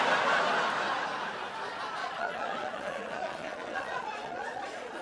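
Theatre audience laughing, loudest at the start and slowly dying away.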